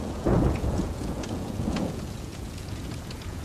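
Thunderstorm: steady rain with low rolling thunder. The loudest roll comes about half a second in and a weaker one about two seconds in.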